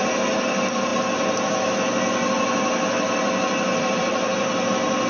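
Milling machine spindle running steadily in reverse to back a power-driven tap out of a freshly threaded through-hole: an even motor hum with a few constant tones.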